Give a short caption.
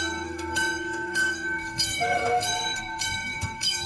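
Ng15 two-foot-gauge steam locomotive under way.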